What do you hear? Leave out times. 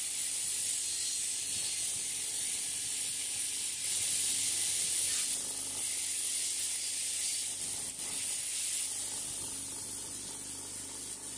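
Bench grinder running with a wire wheel, a steel spanner held against the spinning wire brush to clean it: a steady motor hum under a high scratching hiss.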